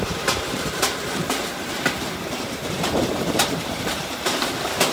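Rail bike's steel wheels rolling along the track with a steady rumble, clicking sharply over the rail joints about twice a second.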